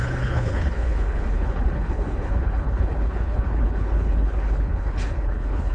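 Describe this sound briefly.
Volvo 940 Turbo's turbocharged four-cylinder engine and road noise heard from inside the cabin while driving.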